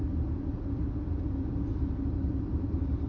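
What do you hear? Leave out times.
Car engine running, heard from inside the cabin: a steady low rumble with a steady hum over it.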